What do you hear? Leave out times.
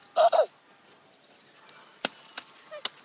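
Hand hoe chopping into dry soil.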